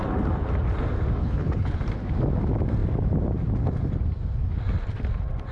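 Wind buffeting the microphone over the rumble and clatter of a mountain bike descending a rough trail at speed: a steady low roar broken by many small rattles and knocks.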